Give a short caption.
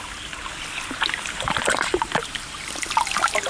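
Sea ice of sludge and pancake ice lapping a shore.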